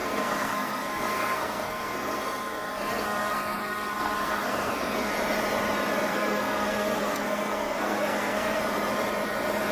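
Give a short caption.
Cordless 12-volt Werktough leaf blower running steadily: a constant electric motor and fan whine over rushing air.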